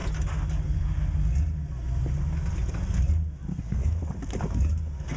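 Rock-crawler buggy's engine running low and steady as the buggy crawls up a rock ledge, with a few short knocks over the rumble.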